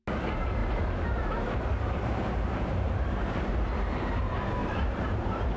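Onboard sound of the Big Splash water ride in motion: a loud, steady rumble of the boat running on its track, cutting in suddenly about a third of a second in.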